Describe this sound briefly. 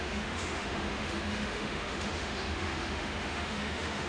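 Steady background hiss with a low hum, with faint small ticks scattered through it.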